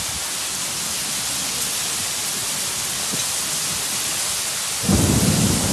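Heavy rain hissing steadily. About five seconds in, a loud low rumble of thunder starts suddenly and keeps going over the rain.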